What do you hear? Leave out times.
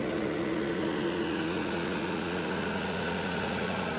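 Mercedes Actros fire truck's diesel engine running at a steady speed while the aerial ladder is raised, a constant droning hum.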